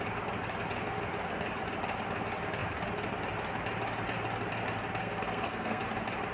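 Steady machine hum with a hiss, even throughout and without distinct events.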